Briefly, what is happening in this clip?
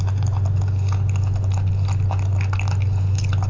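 Chalk being bitten and chewed: many small crunches and crackles, with a few sharper ones, over a steady low hum.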